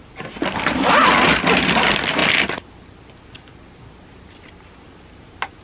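Plastic packaging rustling and crinkling loudly for about two seconds as groceries are handled, then a single light tap.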